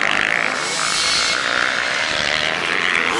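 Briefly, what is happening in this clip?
Several enduro motorcycles revving hard as they climb a winding dirt hill, their engine notes rising and falling over and over.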